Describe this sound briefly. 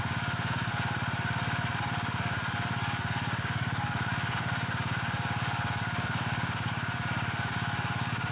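Small engine of a stand-on compact loader idling steadily.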